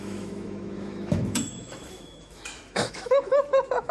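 Countertop microwave oven with a dial timer humming as it runs, then cutting off with a loud click about a second in, followed by a single bell ding as the timer ends. A knock follows, then a voice near the end.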